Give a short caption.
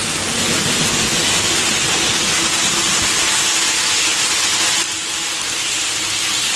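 N gauge model train running on the layout's track: a steady hissing rumble of wheels and motor with a faint hum, swelling and easing as the train passes near.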